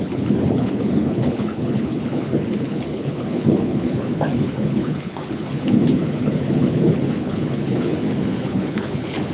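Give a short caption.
Rain falling during a thunderstorm.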